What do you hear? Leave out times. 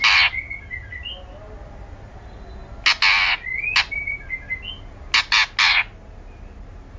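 Female white-rumped shama calling to a male: a series of about seven harsh, rasping calls, with short rising whistled notes between them.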